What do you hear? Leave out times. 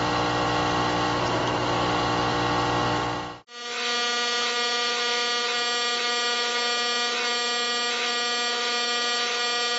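Hot air rework station blowing steadily over a chip's solder joints to free it from the circuit board: a steady electric hum of several even tones.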